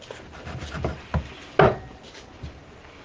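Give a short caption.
Knocks and taps on a wooden cutting board as biscuit dough is pressed flat by hand and cut with an upturned drinking glass.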